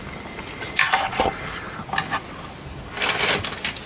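A plastic MRE spoon being set down on a plastic meal tray: a few light clicks and taps, the loudest about a second in, with a soft handling rustle near the end.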